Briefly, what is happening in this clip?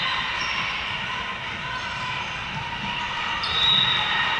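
Indoor volleyball rally in a large echoing gym.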